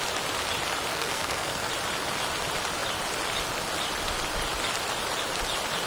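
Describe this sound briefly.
Steady rain falling and pattering on surfaces, a continuous even hiss.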